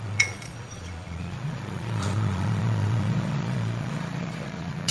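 A passing motor vehicle's engine: a low hum that swells over a couple of seconds and then fades. A spoon clinks once against the glass mug just under half a second in, and there is a sharp clink near the end.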